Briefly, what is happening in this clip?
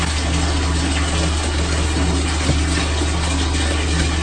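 Water running steadily from a tap into a bathtub, an even rushing with a low hum beneath it.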